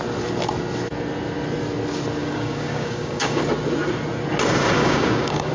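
Trunk lid of a 1974 Chevrolet Monte Carlo slammed shut about four and a half seconds in, a loud bang that dies away over about a second, followed by a couple of sharp clicks. A few lighter knocks come before it over a steady hum.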